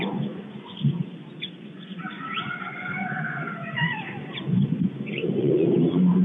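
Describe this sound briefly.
Small songbirds sing in the background at a white stork nest.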